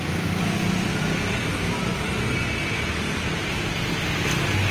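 Steady low hum of a running motor over constant background noise.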